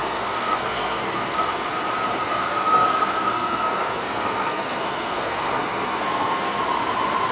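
Kyoto Municipal Subway 20 series train with Mitsubishi SiC inverter drive running at speed, heard from inside the passenger car: steady rolling noise with a held high tone that sinks slightly in pitch near the end.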